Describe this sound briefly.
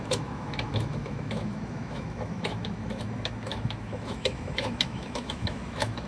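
Hand screwdriver working screws out of the metal exterior trim of a panic-bar door.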